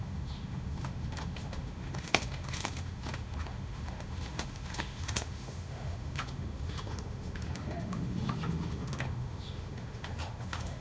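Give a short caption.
German Shepherd mix eating raw dog food from a glass bowl.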